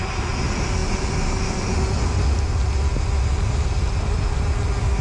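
Wind rushing over the microphone with tyre noise from a mountain bike rolling fast on wet pavement, a steady, loud rumble and hiss.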